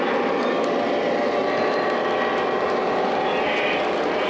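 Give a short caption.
Lionel O-gauge model EMD DD35A diesel locomotive passing close by under power, with its onboard sound system playing a steady diesel engine drone over the rumble of the wheels on the three-rail track. After the locomotive come the freight cars rolling past.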